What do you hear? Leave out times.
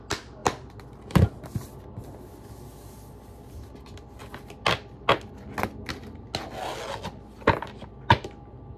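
Tarot cards being shuffled and handled on a wooden desk: irregular clicks and taps of cards and the deck knocking on the desk.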